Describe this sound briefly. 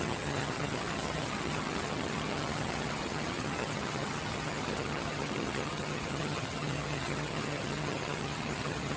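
Heavy rain falling steadily.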